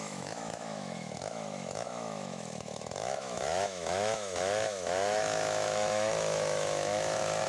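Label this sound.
chainsaw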